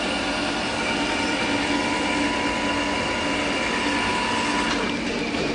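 Metal lathe cutting a steel drill-bit blank under flowing coolant: a steady machine drone with a high metallic whine, its tone shifting slightly about four and a half seconds in.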